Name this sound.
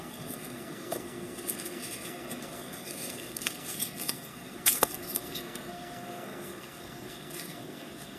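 plastic container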